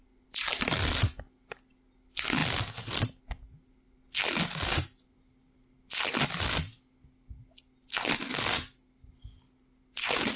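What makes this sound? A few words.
masking tape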